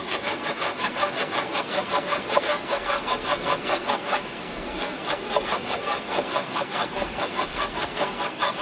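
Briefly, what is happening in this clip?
Curved-blade hand saw cutting through a small log in quick, even strokes.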